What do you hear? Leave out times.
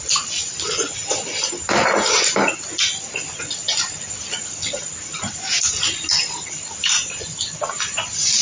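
Close-up eating sounds: chewing, with scattered clicks and taps of metal forks against a plastic food container.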